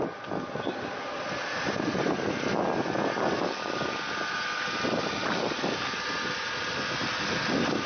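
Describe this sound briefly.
Ford F-150 pickup's engine idling steadily under the open hood.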